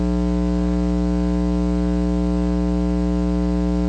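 Steady electrical mains hum with a buzz of overtones over faint hiss, unchanging throughout.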